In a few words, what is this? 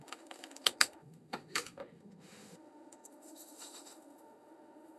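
pouring juice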